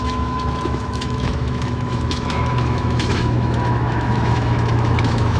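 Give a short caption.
A vehicle engine runs steadily with a low hum and a thin whine that slowly falls in pitch. Over it come scattered rustles and snaps from lemon branches and leaves as fruit is picked by hand.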